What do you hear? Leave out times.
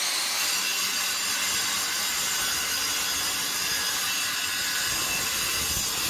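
Dexter 2100 W, 230 mm angle grinder switched on, its whine rising as the disc spins up, running steadily at full speed.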